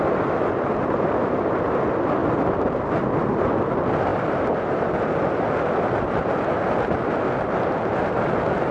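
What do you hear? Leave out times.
Steady wind blowing over the camera microphone, a constant rushing noise with no let-up.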